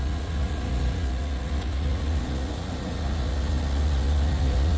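Steady hum of running refrigeration machinery in a supermarket compressor room: a deep drone with several steady tones above it, unchanging throughout.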